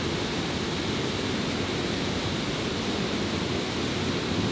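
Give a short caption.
Steady rushing ambient noise, even and unbroken, with no distinct events.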